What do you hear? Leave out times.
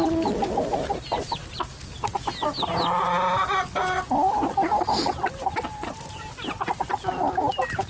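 A flock of chickens, silkies among them, clucking throughout.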